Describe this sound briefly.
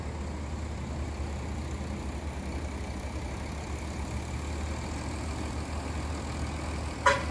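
Diesel engine of a departing intercity coach bus, a steady low rumble as it pulls away.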